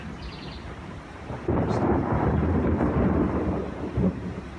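Thunder: a sudden loud rumble breaks out about one and a half seconds in, stays loud for a couple of seconds and dies away.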